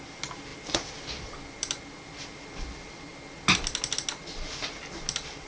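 Scattered light clicks from a computer mouse and keyboard being worked, with a quick run of several clicks about three and a half seconds in.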